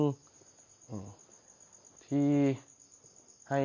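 Crickets chirring steadily in a high, fast-pulsing trill, with short phrases of a man's speech over it.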